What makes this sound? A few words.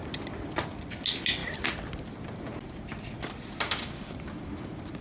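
lovebird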